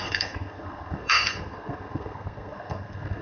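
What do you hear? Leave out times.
A steel fork clinking and scraping against a small ceramic bowl as tamarind pulp is pushed out of it into the pot.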